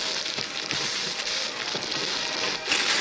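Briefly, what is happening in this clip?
Wrapping paper being torn and crumpled off gift boxes by hand: a dense, continuous crackling rustle with sharper rips.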